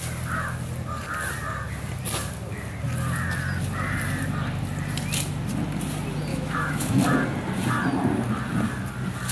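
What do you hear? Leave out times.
Crows cawing over and over, several birds calling throughout, with a low steady drone that comes and goes underneath and scattered sharp clicks.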